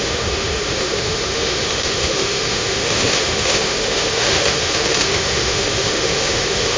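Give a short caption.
Chicken and masala frying in a pan, sizzling steadily while a spoon stirs and taps against the pan.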